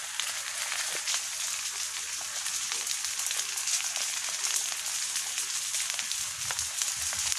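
Vegetation fire burning: a steady hiss with many small crackles and pops.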